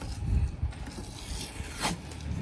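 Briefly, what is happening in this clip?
Cloth grip tape being pulled off its roll and wound around a chainsaw's front handle bar, in short rasping pulls, with soft knocks from handling the bar.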